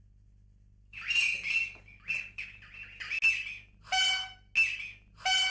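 A man's high-pitched squeals, about eight short cries in quick succession, starting about a second in.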